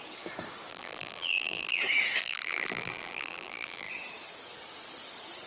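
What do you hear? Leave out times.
Pond-side ambience.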